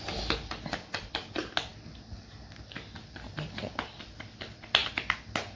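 Scattered light clicks and taps of handling noise, irregular and a few each second, with one brief low vocal sound about three and a half seconds in.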